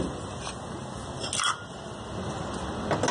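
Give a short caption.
Hand ratchet wrench clicking in quick runs as bolts are driven into the metal mounting plate of a washing machine's drive mechanism, with separate sharp knocks and clinks of metal tools and parts in between.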